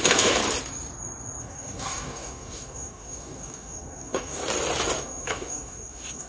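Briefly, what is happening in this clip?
Crickets chirping in a steady high trill.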